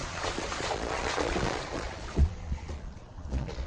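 Wind buffeting the microphone over splashing and sloshing of meltwater on a soft, slushy outdoor ice rink, fading in the second half, with a low thump a little over two seconds in.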